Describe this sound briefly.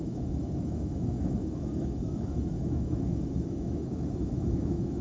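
Steady low rumble of a moving railway passenger carriage, heard from inside as its wheels run along the track.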